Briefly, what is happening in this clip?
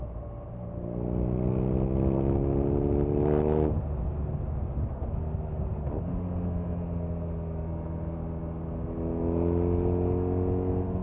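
BMW R nineT's air/oil-cooled 1170 cc boxer twin under way, heard from the bike.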